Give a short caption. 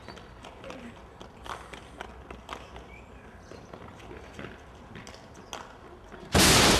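Footsteps scuffing and crunching on gritty pavement, a scatter of light ticks and scrapes.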